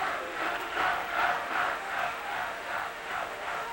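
Stadium crowd cheering and shouting, a steady mass of voices.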